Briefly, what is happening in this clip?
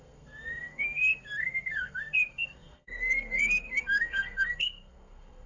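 Female white-rumped shama calling to a male.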